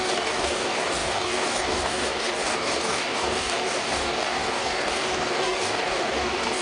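Wood lathe running with a steady hum while a paper towel is rubbed against the inside of the spinning hackberry workpiece.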